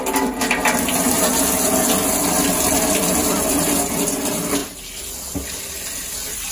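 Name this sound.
water tap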